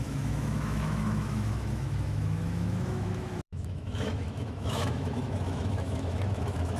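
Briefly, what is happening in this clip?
Classic and muscle car engines rumbling as the cars drive past, one after another.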